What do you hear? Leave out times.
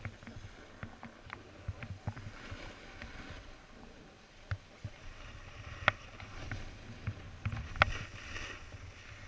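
Rider's gear hissing and scraping as it slides down groomed, packed snow, with wind rumble on the helmet-mounted camera's microphone. Scattered sharp clicks and knocks run through it.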